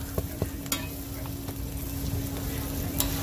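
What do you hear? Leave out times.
Egg-and-vegetable omelette and bread slices sizzling on a flat steel griddle, with a steady low hum underneath.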